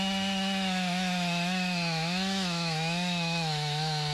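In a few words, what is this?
chainsaw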